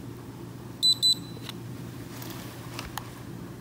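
Handheld light spectrometer giving two short, high beeps about a second in as its measurement completes. A faint click follows near the end.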